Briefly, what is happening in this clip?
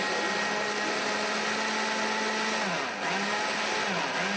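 Electric countertop blender running, pureeing chunks into juice.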